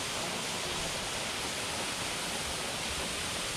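Waterfall pouring over a rock face into a rocky pool, a steady rush of falling water.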